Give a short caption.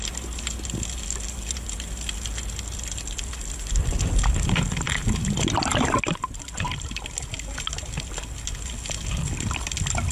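Underwater sound heard through an action camera's housing: muffled water movement and bubbling as a diver works, with scattered sharp clicks and knocks and a few louder stretches.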